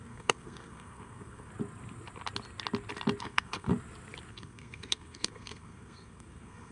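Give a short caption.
A cat eating from a metal bowl: bursts of quick, sharp clicking chewing sounds.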